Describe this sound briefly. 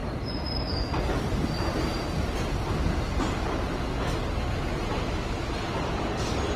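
New York City Subway train running through the station: a steady rumble of wheels on rail.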